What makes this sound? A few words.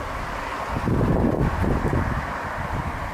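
wind noise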